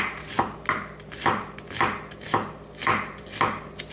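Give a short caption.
Santoku knife chopping red onion on an end-grain wooden cutting board.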